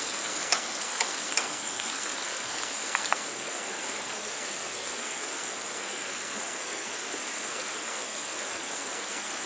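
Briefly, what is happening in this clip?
Steady rush of a flowing river.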